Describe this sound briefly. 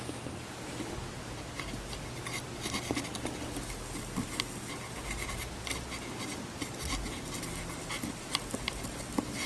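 Cotton swab dipped in vinegar scrubbing corrosion out of a multitester's battery compartment.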